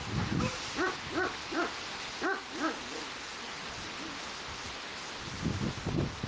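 Akbash puppies yipping in play: a series of short, high yips through the first three seconds, a pause, lower and rougher sounds about six seconds in, then another loud yip near the end.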